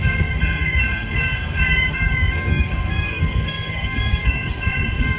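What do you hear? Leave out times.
Level crossing warning bells ringing with a steady, rapidly repeating chime, over the low rumble of an electric suburban passenger train passing through the crossing.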